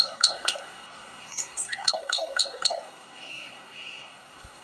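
New Zealand kākā calling at close range: two quick runs of short, sharp chirping calls, the second run longer, followed by a few softer notes.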